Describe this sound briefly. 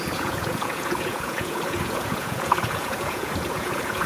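Shallow river water running steadily over its bed.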